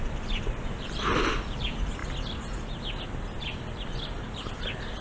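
Small birds chirping in the background, a steady string of short, quick falling chirps, with one brief breathy sound about a second in.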